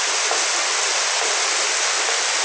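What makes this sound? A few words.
rain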